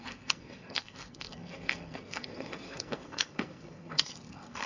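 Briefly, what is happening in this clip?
Close-miked crunching and chewing of a deep-fried breaded pork cutlet, its crisp crust crackling sharply bite after bite.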